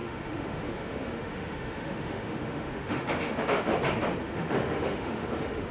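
London Underground Northern line 1995 stock train running through the tunnel, heard from inside the carriage: a steady rumble, with a louder burst of rapid clattering about halfway through.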